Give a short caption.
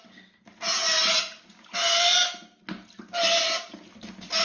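Black-capped lory screeching while held in a bucket of water.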